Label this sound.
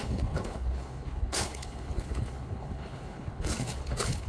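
clicks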